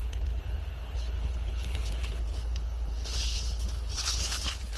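Plastic litter and dry debris rustling and crinkling as it is moved by hand, with small scattered clicks, over a steady low rumble. The rustling grows louder about three seconds in.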